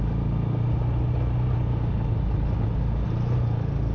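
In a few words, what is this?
ATV engine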